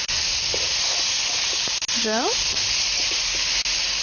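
Chicken thigh, pepper and onion sizzling in a wok on high heat, a steady hiss, while a spatula stirs them, with a few light clicks of the spatula on the pan.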